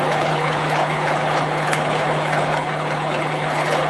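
Blanchard Model 11 rotary surface grinder running under power: a steady electric-motor hum over an even whir of its gear drive.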